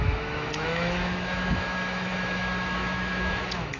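Small handheld battery-powered fan running, switched up through its three speeds: its motor whine climbs in pitch over the first second or so, then holds steady until it stops shortly before the end.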